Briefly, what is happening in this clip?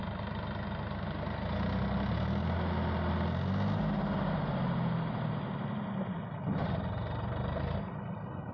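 Diesel engines of a backhoe loader and farm tractors running.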